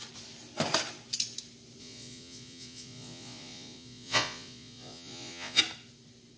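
Metal tongs clacking and scraping against a nonstick frying pan as a flatbread is lifted, turned and laid back down: a few sharp clacks, the loudest about five and a half seconds in. A faint sizzle of the bread in hot oil runs underneath.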